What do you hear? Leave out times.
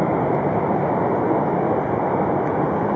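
Widebody twin-engine jet airliner accelerating down the runway at takeoff thrust: a steady rush of jet engine noise.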